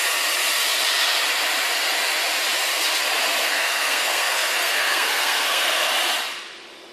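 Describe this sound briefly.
Compressed-air-driven wet and dry vacuum cleaner running with a steady high hiss as it sucks soapy water off the floor.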